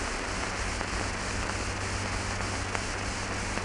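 Steady hiss and low hum of an old film soundtrack, with a few faint clicks.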